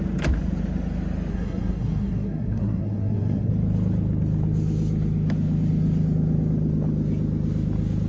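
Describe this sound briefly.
Lexus GS300's 2JZ-GE inline-six running at a steady cold-start idle.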